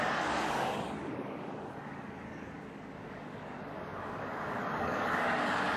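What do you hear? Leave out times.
Road traffic: several cars pass along the highway one after another, each a swelling and fading rush of tyre and engine noise over a steady background hum, with a few abrupt jumps in level.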